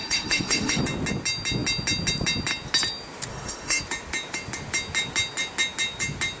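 Blacksmith's hand hammer striking hot steel on an anvil in quick, steady blows, about four a second, each leaving a bright ring from the anvil, with a brief pause a little before halfway. The blows are drawing out the fin of a forged trout bottle opener.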